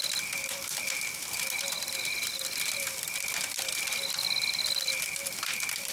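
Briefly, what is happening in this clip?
Campfire crackling, with irregular sharp pops that are the loudest sounds. Under it runs a night-forest background.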